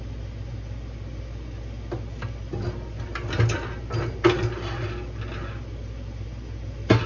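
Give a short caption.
Metal clanks and knocks as a steel mold is worked out of a bottle-jack shop press and set down on a metal tray.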